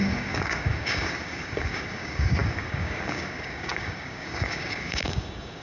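Footsteps of a person walking on paving, soft low thuds, over a faint steady high-pitched hum. A single sharp click about five seconds in is the loudest sound.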